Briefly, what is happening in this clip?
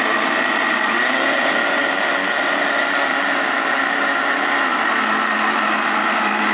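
Mallory Tornado 450 W blender running with water in the jar: a loud, steady motor whine.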